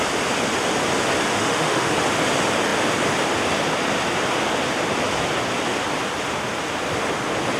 Chem. de la Digue du Smetz, Arques, France - Arques - Écluses des Fontinettes
Arques (Pas-de-Calais)
Écluses des Fontinettes
Le sas est vidé avant le passage d'une péniche.